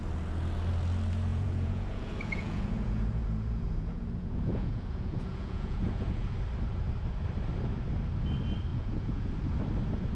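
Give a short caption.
Car driving on a hill road, picked up by a dash cam: a steady low rumble of road and wind noise.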